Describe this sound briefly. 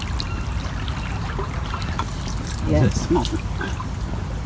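Shallow river water trickling steadily over a pebble bed, with a few brief louder sounds breaking in.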